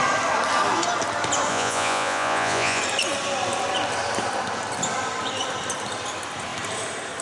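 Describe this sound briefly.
Table tennis balls clicking off rackets and tables in a rally, with more ball clicks from neighbouring tables, over indistinct background chatter in a large hall.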